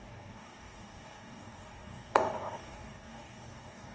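Sugar syrup boiling in a pan with a steady, faint bubbling, being cooked down toward one-thread consistency. A little past halfway, a single sharp knock sounds, as of the steel spoon striking the pan.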